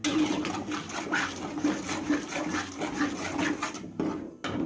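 A spatula scraping and pushing wet ground spice paste across a wok, in rough strokes about twice a second, pausing briefly near the end.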